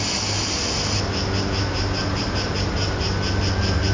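Crickets chirping in a rapid, even pulse that starts about a second in, over a steady low hum.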